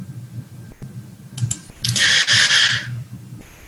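Two quick computer-mouse clicks about one and a half seconds in, advancing the presentation slide, followed by about a second of breathy exhale close to the microphone, over a faint low hum.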